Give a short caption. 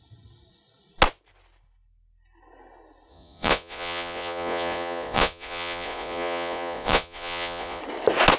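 FN Five-seveN pistol firing 5.7×28mm SS198 rounds: six sharp shots, the first on its own.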